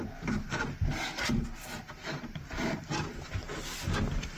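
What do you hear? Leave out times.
A 15-inch passive radiator's frame scraping, rubbing and knocking against the edges of a subwoofer enclosure's cut-out as it is worked into the hole, in irregular strokes. It will not seat: the new radiator's frame is near perpendicular and does not fit the pre-cut hole.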